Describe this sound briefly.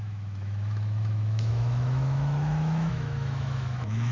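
Off-road buggy's engine pulling away under throttle.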